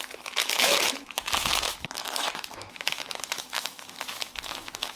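Plastic bag of breadcrumbs crinkling as it is handled, with crumbs pouring out of it onto a plate.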